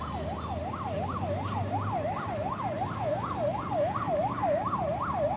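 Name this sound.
siren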